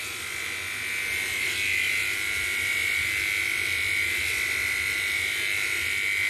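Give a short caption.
Electric pet clippers buzzing steadily as they shave a cat's coat.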